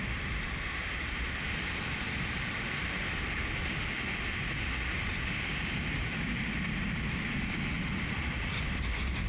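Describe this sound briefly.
Sea surf breaking and washing over coastal rocks: a steady wash with slow surges as the waves roll in, and a couple of brief low bumps.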